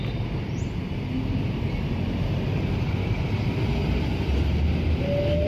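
Scania K410 double-decker coach's diesel engine and tyres rumbling as it drives past close by and pulls away along a busy road, mixed with other traffic; the rumble swells a little about five seconds in.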